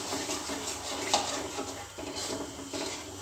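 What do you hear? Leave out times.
Wooden spoon stirring and scraping a wet semolina halwa mixture in a steel pan: irregular scrapes.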